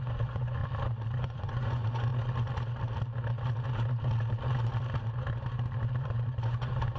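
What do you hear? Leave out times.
Iceboat running fast over ice: a steady, loud rumble from the steel runners on the ice and the hull, mixed with wind noise on the onboard camera.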